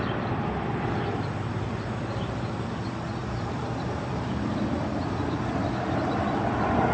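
Distant jet aircraft noise, a steady rumble that dips slightly in the middle and swells again near the end.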